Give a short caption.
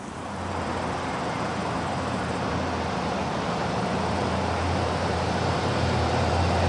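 A quiet, steady rushing background.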